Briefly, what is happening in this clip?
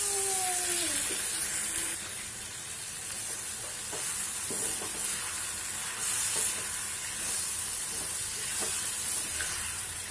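Capsicum and freshly added chopped tomatoes sizzling in hot oil in an aluminium kadai, with a spatula stirring and knocking against the pan.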